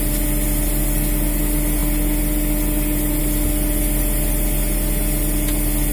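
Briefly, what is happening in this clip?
Boat engine running steadily.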